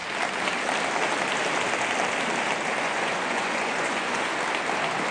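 A large audience applauding steadily after a lecture ends, a dense, even sound of many hands clapping.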